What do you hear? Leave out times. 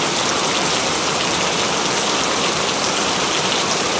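Steady rain: a dense, even hiss of many small drops with fine scattered ticks, unchanging throughout.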